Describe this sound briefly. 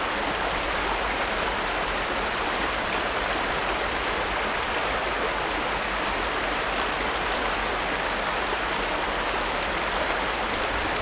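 Shallow, rocky brook rushing over stones: a steady rush of water that doesn't change.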